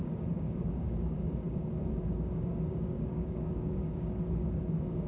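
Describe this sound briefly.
Cabin noise of an Airbus A321-211 taxiing, its CFM56 engines running: a steady low hum over an even rumble.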